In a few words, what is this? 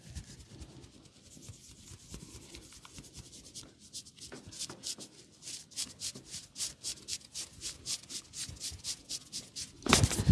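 massage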